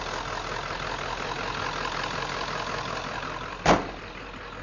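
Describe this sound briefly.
Ford 7.3 L Powerstroke turbo-diesel V8 idling steadily.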